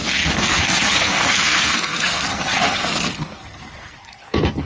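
Water poured over a grass carp lying in a carp mat, splashing steadily for about three and a half seconds before dying away. About a second before the end, one short sharp thump.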